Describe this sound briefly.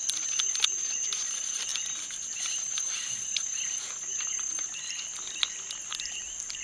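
Continuous insect chirping, a fast pulsing trill under a steady high-pitched whine, with a few sharp clicks scattered through it.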